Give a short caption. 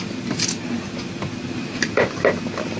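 Light clicks and taps as garlic cloves are pushed in among peppers in a ribbed plastic pickle jar.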